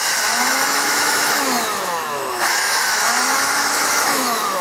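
AEG Ergorapido 18 V cordless stick vacuum running with its motorised turbo brush switched on: a steady whirring hiss whose pitch sinks and recovers twice. The turbo brush is working again now that its three-pin power plug, whose broken connection had made the red warning LED flash, is plugged back in.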